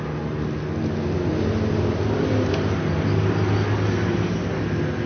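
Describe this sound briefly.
A steady low mechanical hum, like a motor running, under a few sharp clicks and light rustling as a plastic courier mailer is slit open with a blade.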